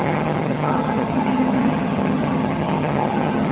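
N700A Shinkansen train pulling out of the platform at low speed: steady running noise with a constant low hum as its end car and nose glide past.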